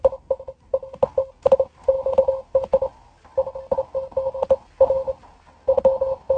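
Morse code (CW) signal on the 20-metre amateur band, received by a SunSDR2 DX software-defined radio and played from a laptop speaker into a microphone. A single mid-pitched tone is keyed on and off in dots and dashes over faint receiver hiss, with sharp clicks.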